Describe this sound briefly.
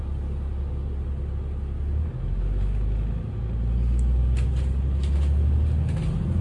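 Double-decker bus heard from inside the cabin.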